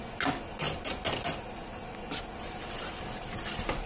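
Steel ladle clinking and scraping against a steel saucepan while stirring thick milk porridge: a quick run of four or five sharp clicks about half a second in, then a few fainter taps.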